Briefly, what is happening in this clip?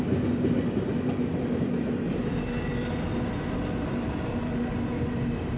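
BNSF double-stack intermodal container train passing close by.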